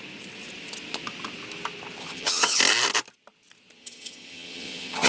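Small metal screws clicking and rattling in a clear plastic organizer case as they are picked through by hand, with a louder rattle about two seconds in and another near the end.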